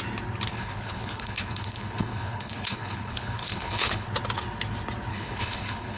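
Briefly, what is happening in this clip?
Scattered small plastic clicks and taps from hands handling an opened Alba portable cassette player's case, batteries and tape mechanism, over a faint steady hum.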